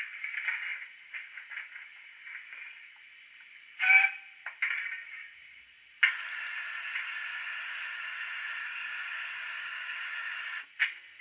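Steam-locomotive sound file played by the DCC sound decoder in a Hornby GWR 52XX 2-8-0 tank engine model, through a small tablet speaker, so it sounds thin and high with no bass. The engine stands with soft irregular clicks and hissing. About three and a half seconds in comes a short whistle toot. A steady hiss of steam follows for about four and a half seconds and cuts off, and a thin steady tone comes in near the end.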